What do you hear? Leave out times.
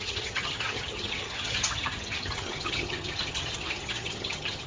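Rice- and sago-flour-battered catfish deep-frying in hot oil in a wok: a steady, dense crackling sizzle of many fine pops, the batter being fried until dry and crisp.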